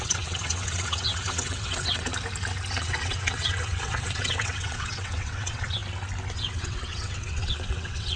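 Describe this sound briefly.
Pond water pouring from a plastic waterfall spillway into the pond, a steady splashing trickle fed by the pump, over a steady low hum.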